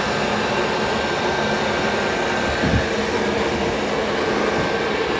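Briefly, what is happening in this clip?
Steady whirring hum of robot vacuum-mops and their base stations running.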